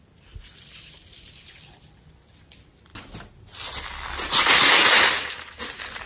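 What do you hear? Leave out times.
Hands squishing and pressing glossy slime strewn with sprinkles and glitter, and handling filler-stuffed rubber balloons, with soft crinkling.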